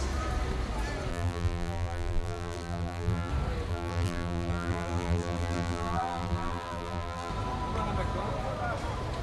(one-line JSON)
{"title": "Sao Paulo, walking down the street", "latitude": "-23.54", "longitude": "-46.63", "altitude": "742", "timezone": "Europe/Berlin"}